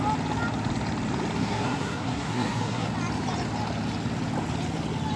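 A steady, low engine drone that does not change, with faint voices in the background.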